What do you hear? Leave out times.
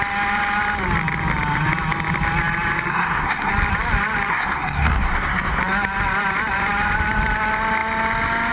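Iame X30 125cc two-stroke kart engines at race pace. The pitch climbs slowly along each straight and falls sharply whenever the throttle is lifted for a corner, several times.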